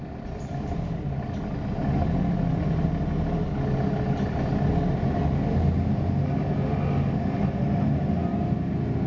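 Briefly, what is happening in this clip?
Mercedes-Benz OM906hLA six-cylinder diesel of a Citaro O530 city bus running under way, heard from inside the cabin.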